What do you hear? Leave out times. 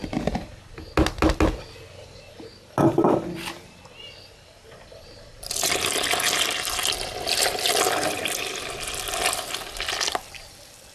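Wire whisk beating flour and water into a batter in a plastic basin: a long run of quick scraping, sloshing strokes.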